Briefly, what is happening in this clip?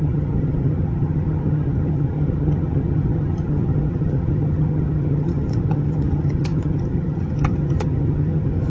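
Airliner jet engine and airflow noise heard inside the cabin by an over-wing window.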